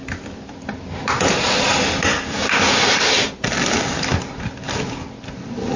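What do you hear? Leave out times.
Scattered small clicks, taps and rustles of food and containers being handled on a kitchen counter.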